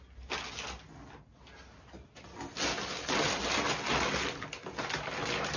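Plastic packaging bags rustling and crinkling as parts are handled, faint at first and louder from about halfway through.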